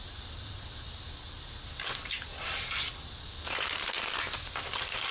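A deck of tarot cards being shuffled by hand: a few sharp card snaps about one and a half seconds in, then a dense crackling riffle of cards for about a second near the middle, and a few more flicks after it.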